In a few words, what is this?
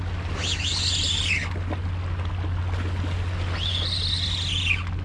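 fishing reel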